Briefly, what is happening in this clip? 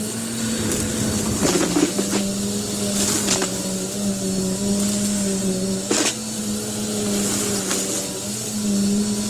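Bissell upright vacuum cleaner running steadily on carpet as it is pushed through a pile of grey fluff, its motor hum wavering in pitch now and then. Sharp clicks come through now and then.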